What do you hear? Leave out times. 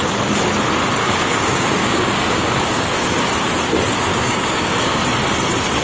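Diesel engine of a large intercity coach bus running as it rolls slowly across the terminal yard, a steady drone blended with the terminal's traffic noise.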